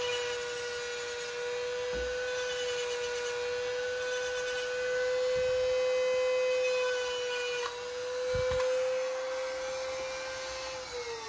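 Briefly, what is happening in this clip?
Dremel rotary tool with a small grinding wheel spinning up to a steady high whine.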